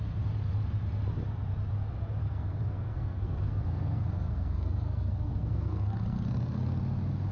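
Heavy truck's diesel engine running close by: a steady low rumble over street traffic noise.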